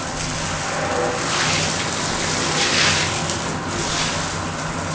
Sound effects > Objects / House appliances
Recorded that sound by myself with Recorder - H1 Essential